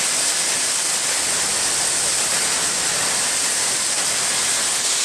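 Portable grain auger running and shelled corn pouring steadily from its spout into a hopper-bottom grain trailer: a continuous, even rushing noise.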